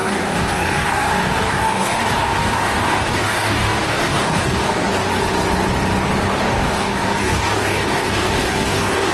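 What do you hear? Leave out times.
Onboard sound of a racing kart's engine running hard around the track, its pitch rising and falling with the corners.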